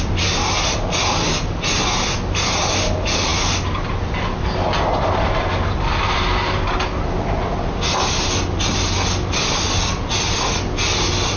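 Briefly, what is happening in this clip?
Aerosol spray can hissing out paint in many short, rapid bursts.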